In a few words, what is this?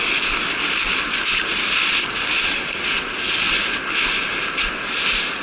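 footsteps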